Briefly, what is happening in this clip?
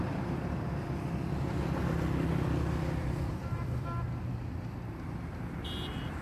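A vehicle engine running steadily.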